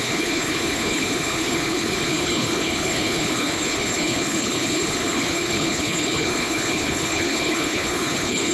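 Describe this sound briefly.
Steady whoosh of a heat gun and an electric space heater blowing, together with a power inverter's cooling fans, while a 12 V battery feeds them about 240 amps. A few steady tones sit in the noise.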